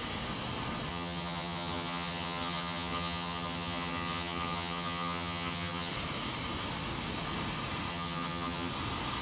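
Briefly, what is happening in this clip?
Jet aircraft engines running steadily: a continuous rushing noise with a steady high turbine whine, unchanging in level.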